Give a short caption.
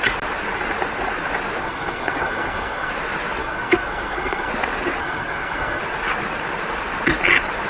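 Sharp knocks of a tool striking wood, scattered and irregular.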